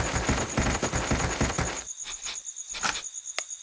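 Quick running footsteps of two children and a puppy on forest ground that fade out about halfway, followed by a few single steps as they come to a stop. Crickets chirp steadily in the background at a high pitch.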